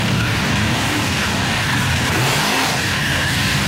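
Several monster truck engines running together, very loud, with brief revs rising and falling in pitch near the middle.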